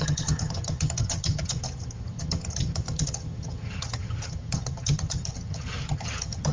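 Computer keyboard typing: quick, irregular key clicks, faint, with a few louder keystrokes near the end.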